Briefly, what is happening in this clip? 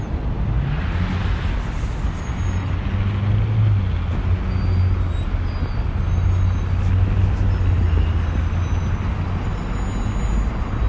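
Road traffic: a steady low rumble of passing vehicles.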